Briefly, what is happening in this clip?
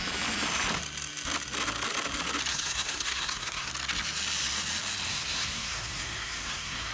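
Battery-powered Plarail toy train running on plastic track, a steady whir and rattle of its motor and wheels.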